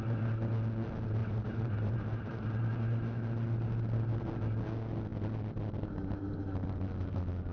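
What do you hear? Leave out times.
Fiat Grande Punto S2000 rally car's naturally aspirated 2.0-litre four-cylinder engine, heard from inside the cockpit.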